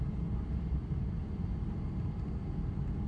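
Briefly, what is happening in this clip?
GE90 turbofan engines of a Boeing 777-300ER at takeoff thrust, heard inside the cabin near the wing: a loud, steady rumble with a faint whine above it, through liftoff and the initial climb.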